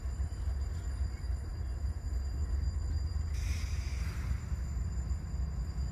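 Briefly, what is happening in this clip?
Union Pacific diesel locomotives running with a deep, steady rumble.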